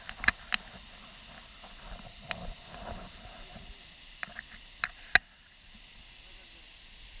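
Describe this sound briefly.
Steady rush of a waterfall pouring into a river pool, with a scattering of sharp clicks and knocks on top.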